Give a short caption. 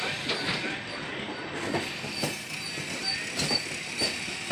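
Passenger train running at speed, heard from aboard the coach: a steady rush of wheels on rail.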